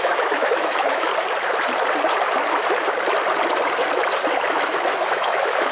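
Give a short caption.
Shallow stream running over rocks, a steady rush and splash of water.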